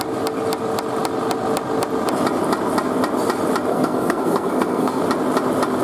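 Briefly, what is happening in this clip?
Wood briquetting press running.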